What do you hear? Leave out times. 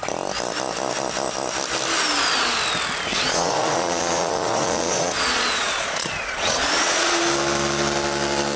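Electric demolition hammer chiselling into a stone wall in stop-start bursts, its motor pitch rising and falling.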